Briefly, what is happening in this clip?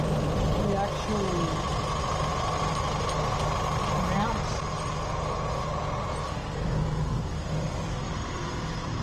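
A vehicle engine idling, loud and steady, heard from underneath the vehicle.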